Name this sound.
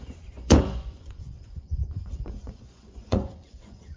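metal strap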